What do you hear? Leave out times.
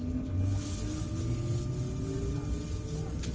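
Electric local train heard from inside the passenger car, picking up speed: a motor whine rises steadily in pitch over the low rumble of wheels on rails.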